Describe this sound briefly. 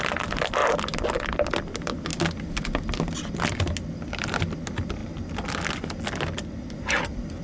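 Plastic wrapper of a kielbasa sausage being torn open and crinkled as the sausage is unwrapped by hand.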